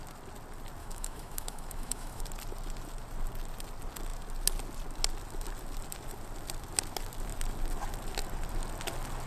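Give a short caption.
Redwood model house burning in open flame, the wood crackling and popping.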